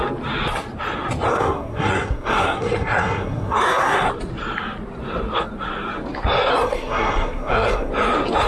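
A man breathing hard in quick, heavy breaths, about two a second, with one louder breath about three and a half seconds in: out of breath from climbing a steep rocky mountain trail.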